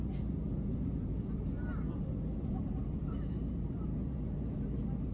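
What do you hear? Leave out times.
Steady low rumble inside an airliner cabin during descent: engine and airflow noise heard from a window seat.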